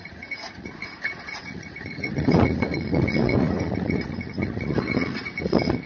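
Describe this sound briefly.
Two-horse team pulling a disc harrow through tilled soil: hooves, harness and the harrow's metal discs and frame clanking and rattling, with many short clinks.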